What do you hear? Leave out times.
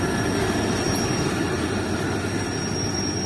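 Passenger train hauled by an HGMU-30 diesel-electric locomotive arriving along a station platform. The locomotive passes and its coaches roll by.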